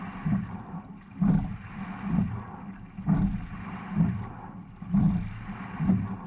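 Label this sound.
rowing boat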